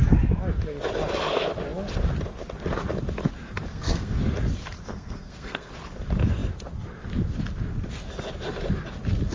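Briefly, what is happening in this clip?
Footsteps climbing through long grass up a steep slope, uneven steps and rustling, with heavy low rumbling of wind buffeting the microphone.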